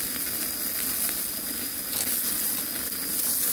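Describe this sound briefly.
Wood fire flaring under a wire grill, with meat sizzling over the flames, a loud steady hiss and crackle.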